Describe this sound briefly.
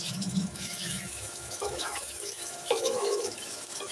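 Thick coconut-milk gravy with hog plums sizzling and bubbling in a wok as it is cooked down.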